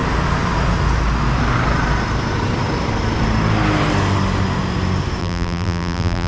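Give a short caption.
City street traffic: motor vehicles running and passing close by, swelling and fading as each goes past, with short horn toots now and then.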